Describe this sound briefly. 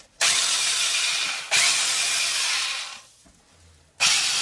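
Electric motor of a Toya rotary hammer running when triggered.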